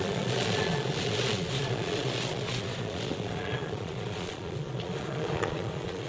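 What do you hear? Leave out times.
Wind buffeting the microphone and water rushing along the hull of a sailing yacht under way.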